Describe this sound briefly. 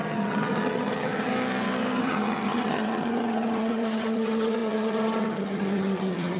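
Mini stock race cars, several four-cylinder engines running hard together as they lap a dirt oval, with a steady overlapping drone of engine tones.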